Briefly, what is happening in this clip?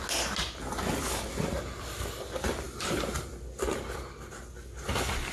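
Rustling of a fabric shopping bag and clicking of plastic clips as the bag is fitted onto a rollator frame by hand.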